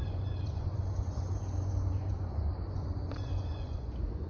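Woodland ambience: faint short bird chirps about a second in and again about three and a half seconds in, and a thin high insect-like call, over a steady low rumble.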